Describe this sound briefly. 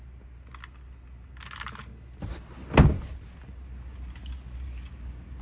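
Light clicks and rustles of handling inside an SUV's cabin.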